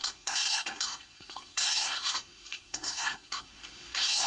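Metal spoon scraping the inside of a metal pot in several short strokes, scooping out fried dried red chillies, with light clinks as the spoon and chillies meet a metal tray.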